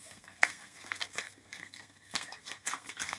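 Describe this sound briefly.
Paper being folded and creased by hand: scattered soft crinkles and rustles.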